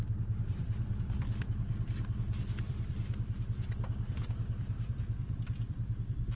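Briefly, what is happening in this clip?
Portable air compressor running steadily with a fast, even pulsing hum, inflating a caravan tyre punctured by a screw.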